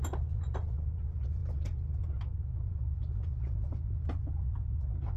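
A steady low hum, with scattered light clicks and taps of small engine parts and tools being handled; the two sharpest clicks come within the first second.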